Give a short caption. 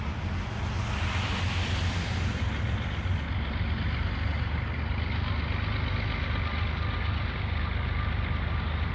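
Steady low engine rumble.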